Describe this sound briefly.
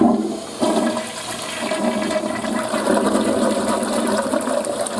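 Western-style toilet flushing.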